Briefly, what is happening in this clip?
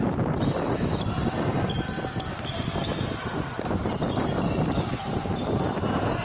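Basketballs bouncing on a hard court, with short high squeaks and scattered voices from the players.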